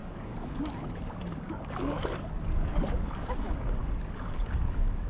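Shallow seawater lapping and sloshing around a person wading, with a louder slosh about two seconds in.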